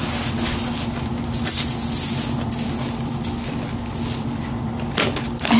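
A kitten rummaging in a nylon tote bag full of papers: uneven rustling and crinkling, louder about one and a half seconds in, with a few sharp clicks near the end.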